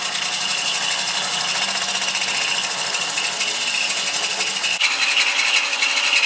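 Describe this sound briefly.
Italian-made hydraulic copy lathe cutting a rock maple baseball bat blank.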